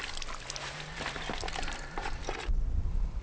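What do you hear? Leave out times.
Lake water splashing and sloshing as a collapsible water bag is dipped in and filled at the shoreline.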